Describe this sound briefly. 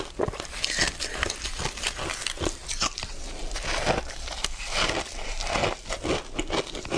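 Ice being bitten and chewed: a dense, continuous run of crisp crunches and crackles as big chunks of a matcha-dusted ice block break between the teeth.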